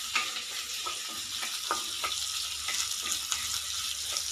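Chopped onions and capsicum sizzling in hot oil in a steel kadai, stirred with a wooden spatula that scrapes and knocks against the pan at irregular intervals over a steady hiss.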